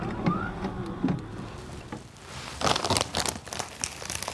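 Crinkling and crackling of plastic packaging being handled, a run of sharp crackles loudest about three seconds in.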